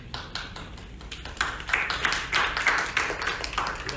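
A small audience applauding: a few scattered claps at first, building to dense clapping about one and a half seconds in, then thinning out near the end.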